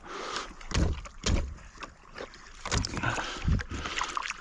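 Three heavy knocks, the first about a second in, the second half a second later and the third near three seconds, over faint rustling.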